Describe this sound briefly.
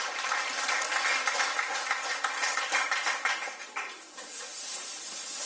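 Hall full of schoolchildren applauding.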